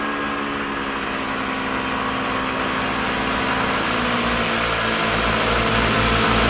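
Motor scooter engines drawing nearer, growing steadily louder with a low hum whose pitch shifts about three and a half seconds in.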